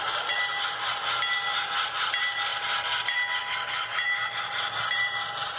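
Model Amtrak diesel locomotive's onboard sound ringing its bell, a short ding about once a second, over a steady engine-and-running noise as it hauls its passenger train past.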